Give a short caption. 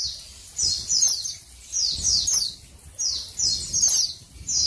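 Female white-eyes (pleci) calling.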